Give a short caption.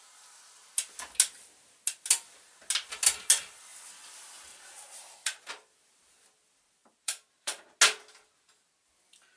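Sharp blade scoring and cutting thermal wall liner paper, with the paper rubbed and pressed against the wall.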